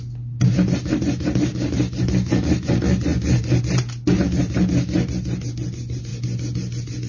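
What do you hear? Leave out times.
Ink brayer rolling printing ink over a carved relief-print block: a rasping hiss in repeated rolling passes, broken by short pauses as the roller is lifted.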